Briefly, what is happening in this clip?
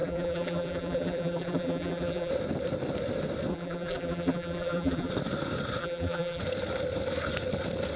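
Steady rushing wind and road noise on a moving camera's microphone.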